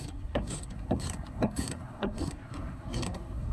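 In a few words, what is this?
hand tool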